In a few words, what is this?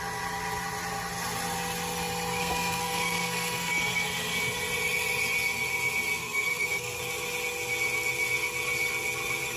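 bandsaw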